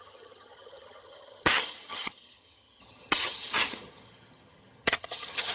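Compressed-air water-bottle rocket launching. About two seconds in, the cork blows out of the pressurised bottle with a sharp pop and a short rush of air and water. A noisy rustling burst follows a second later, and a sharp knock comes near the end.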